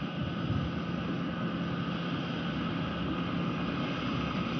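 Kaset Phatthana 'Ngern Mee' rice combine harvester's engine running steadily as it works through the field, a constant machine drone with a steady hum.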